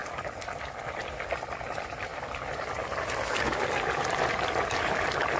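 Fish curry simmering and bubbling in an aluminium pot over a wood fire, with steady rain falling around it. The noise grows louder in the second half.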